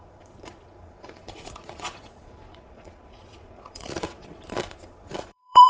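Close-up mukbang eating of fried flat rice noodles: soft wet chewing clicks, then louder slurping of noodles about four seconds in. Near the end, after a brief gap, a loud steady test-pattern beep starts.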